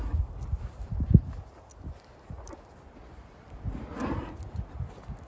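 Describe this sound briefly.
Hooves of a Jersey cow and a person's footsteps walking on dry, hay-strewn ground.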